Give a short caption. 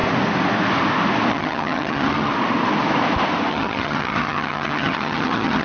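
Steady road traffic noise from a nearby street, swelling gently now and then as vehicles pass.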